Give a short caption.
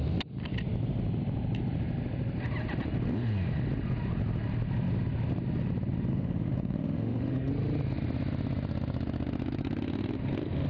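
Motorcycle engine heard from a camera on the bike, pulling away and accelerating through several gears. The pitch climbs and drops back at each shift.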